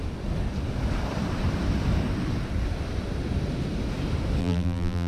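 Surf breaking and washing up a shingle beach, with strong wind buffeting the microphone in a steady low rumble.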